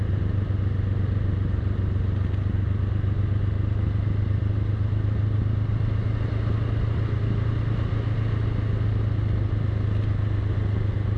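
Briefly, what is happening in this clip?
Honda Rebel 500's parallel-twin engine running at a steady, unchanging note while the motorcycle is ridden.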